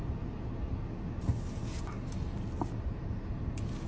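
Low steady rumble of a car's engine idling, heard from inside the cabin, with short hissy rustles about one and a half seconds in and again near the end.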